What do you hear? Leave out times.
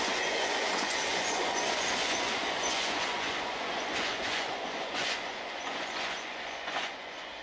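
Freight train of covered wagons hauled by a Class 66 diesel locomotive rolling away, its wheels clattering over the rail joints.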